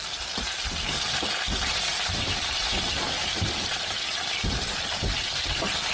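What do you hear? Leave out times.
Raw bacon strips sizzling as they are laid one by one into a hot stainless-steel frying pan, a steady hiss of frying fat.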